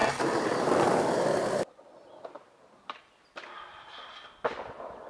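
Skateboard wheels rolling loudly on asphalt, cutting off suddenly about two seconds in. Later the board grinds down a metal stair handrail and slaps down hard on landing near the end.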